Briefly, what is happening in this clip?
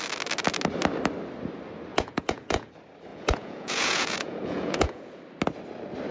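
Aerial fireworks going off in quick succession.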